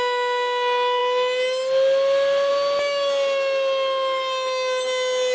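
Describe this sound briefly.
Router spinning at high speed under a tilting router table with a steady, high-pitched whine, its bit cutting a 45-degree mitre along an acrylic sheet; the pitch sags and recovers slightly a few times as it cuts.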